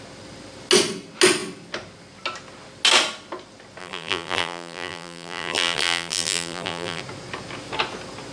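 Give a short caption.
Tekton half-inch-drive click-type torque wrench, set to 75 ft-lb, ratcheting and tightening steel U-bolt nuts on a leaf spring. It gives sharp metallic clicks, single and in quick runs with pauses between, including the wrench's click as it breaks over at its torque setting.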